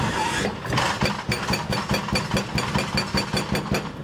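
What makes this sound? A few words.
hydraulic breaker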